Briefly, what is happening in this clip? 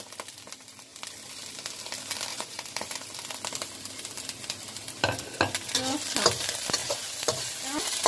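Chopped scallions sizzling in hot oil in a wok while a metal spatula stirs and scrapes them.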